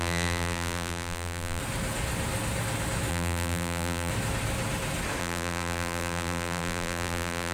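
Steady low hum of idling truck diesel engines in a container yard.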